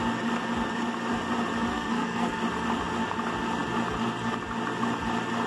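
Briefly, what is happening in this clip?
KitchenAid stand mixer running at medium speed, its wire whisk beating liquid eggs, sugar and oil in the steel bowl: a steady motor whine with the whisk churning the batter.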